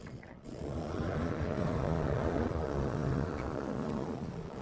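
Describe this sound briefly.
A loud, steady rushing noise with no clear pitch.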